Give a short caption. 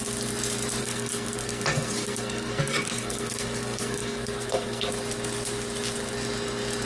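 Butter sizzling and crackling in a hot cast-iron skillet.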